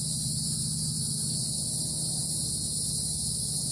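Steady high hiss over a low hum, with no distinct sounds: background room noise.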